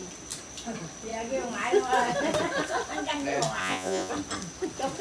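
Indistinct conversation of several people at a shared dinner table, loudest in the middle, with a few sharp clicks of tableware.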